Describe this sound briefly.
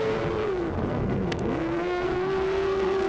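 Speedway race car engine running hard at high revs through laps of the oval. The engine note dips sharply and climbs back several times as the throttle is lifted and reapplied.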